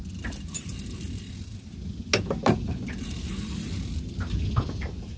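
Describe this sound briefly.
Low rumbling wind-and-water noise on an open boat.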